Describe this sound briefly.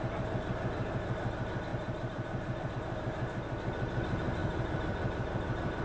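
10D100 two-stroke opposed-piston diesel engine of a 2TE10M locomotive running, heard inside its engine room.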